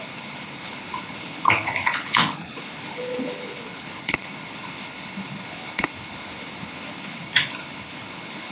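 Computer keyboard and mouse clicks. A few quick key taps about two seconds in, then two sharp mouse-button clicks about a second and a half apart, and a fainter click near the end.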